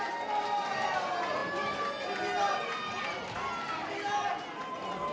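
Wrestling crowd shouting and chattering, many voices overlapping with no single clear speaker.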